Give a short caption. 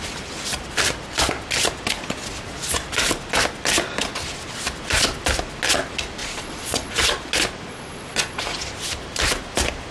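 A large tarot deck being shuffled by hand, packets of cards dropped from one hand onto the other.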